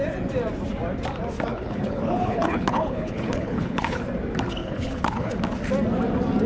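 One-wall handball rally: a rubber handball struck by gloved hands and smacking off the wall and concrete in sharp, irregular knocks, the loudest a little past three and a half seconds in, with sneakers scuffing on the court. People talk steadily in the background.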